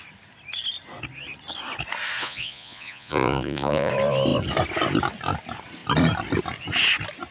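Pigs calling, sparse at first and then a loud, near-continuous run of calls from about three seconds in.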